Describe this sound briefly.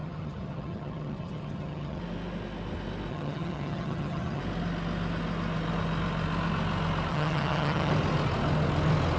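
Tractor engine running steadily as the tractor drives up and passes close.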